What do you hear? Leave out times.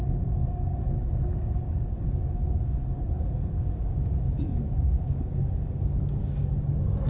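Steady running noise inside a moving Dubai Metro train carriage: a low rumble with a steady humming tone over it and a few faint ticks.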